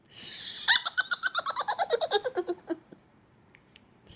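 A woman's high-pitched ghostly cackle: a breathy hiss, then a rapid run of laughs, about ten a second, falling steadily in pitch. Another laugh begins near the end.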